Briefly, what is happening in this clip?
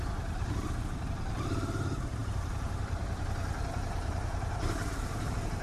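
Royal Enfield Continental GT 650's 648 cc parallel-twin engine running steadily on its stock exhaust, with the engines and noise of surrounding city traffic.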